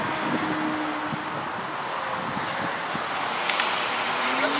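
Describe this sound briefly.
Motor of a 70-inch 3DHS Slick radio-control aerobatic airplane heard in flight.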